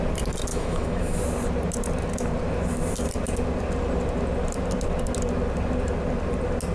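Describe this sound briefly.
A lock pick working the pins of a Codkey Locksys L52 cylinder: faint, irregular metallic ticks and scrapes of the pick against the pins, over a steady low hum.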